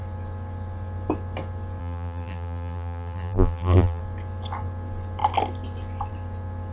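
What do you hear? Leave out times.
Scattered small knocks, clicks and rubs of the recording laptop being handled, over a steady electrical hum.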